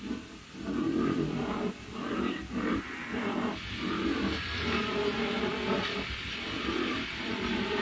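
Experimental ambient cassette track: a held drone cuts off right at the start, giving way to a rough, low rumbling texture that swells and dips unevenly.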